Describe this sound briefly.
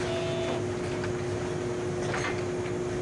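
Clicks and knocks of the gangway bellows between two coupled 183 series train cars being pulled out and latched.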